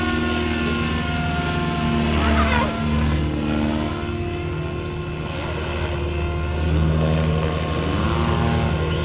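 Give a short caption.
700-size Goblin RC helicopter flying: a steady rotor and motor tone whose pitch sweeps up and down several times as it passes and turns.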